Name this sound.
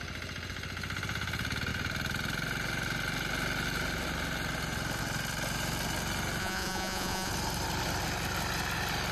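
engine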